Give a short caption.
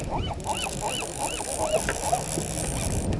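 Birds calling over and over in short notes that rise and fall, several voices overlapping, over a low steady rumble.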